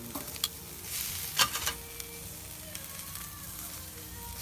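Sausages and shrimp skewers sizzling on the grate of a charcoal kettle grill: a steady hiss with a few sharp pops and crackles, the loudest about one and a half seconds in.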